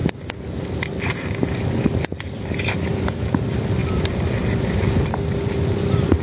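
Handling sounds of hands tying up a live crab with a cord strip: irregular small clicks and rustles over a steady background hiss.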